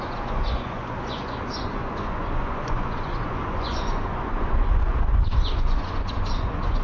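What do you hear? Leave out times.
Outdoor background: an uneven low rumble with short high chirps of birds calling scattered throughout.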